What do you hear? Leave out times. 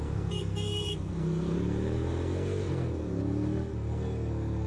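2006 Ducati Monster 620's air-cooled L-twin engine running under way, heard from the rider's seat, its revs rising and falling a few times as the throttle is worked and gears change.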